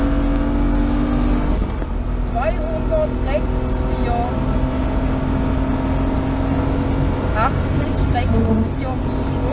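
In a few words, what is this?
car engine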